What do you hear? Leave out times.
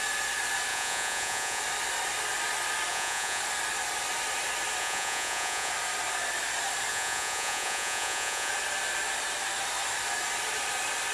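Small handheld hair dryer running steadily on its low setting, a whir with a faint whine in it.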